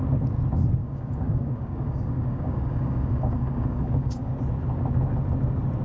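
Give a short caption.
Steady low road and engine rumble heard from inside a moving car at freeway speed.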